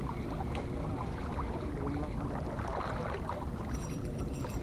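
Steady low rumble of wind and small waves lapping at a rocky seashore, with a few faint knocks.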